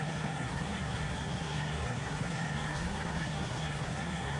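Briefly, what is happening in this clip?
Freightliner Classic XL semi truck's diesel engine idling with a deep, steady rumble.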